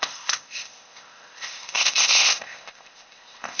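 Hands handling a small polystyrene model and its little LiPo battery: a few light clicks, then a loud rustling scrape lasting about a second around the middle, and a couple more clicks near the end.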